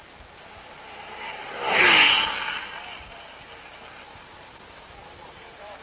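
A racing car passes at speed about one and a half seconds in: its engine note swells quickly, peaks, then drops in pitch and fades as it goes by.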